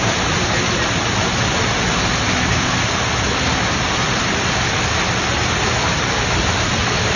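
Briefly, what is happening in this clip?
A steady, even hiss, like rain or rushing water, with no distinct sounds standing out from it.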